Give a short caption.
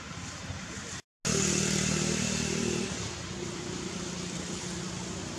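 Steady hum of a motor vehicle's engine running nearby.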